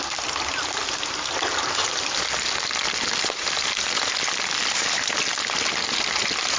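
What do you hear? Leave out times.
Whole frogs deep-frying in hot oil in a wok, a steady dense sizzle full of small crackling pops.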